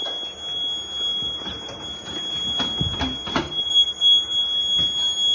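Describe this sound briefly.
The Notifier NFS-320C fire alarm panel's built-in sounder gives one steady high-pitched tone while the panel is in fire alarm.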